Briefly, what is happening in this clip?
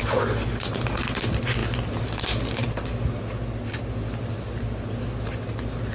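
Thin plastic lid crackling and tearing as it is peeled off a small plastic cup of modelling clay.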